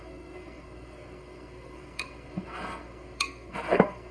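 Glassware being handled on a kitchen countertop: a small glass jar and a glass bowl with a spoon in it are set down and moved. There are two short ringing clinks about two and three and a half seconds in, a few soft knocks between them, and a louder knock near the end.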